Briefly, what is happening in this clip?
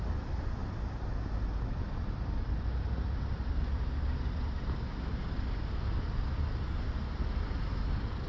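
City street traffic.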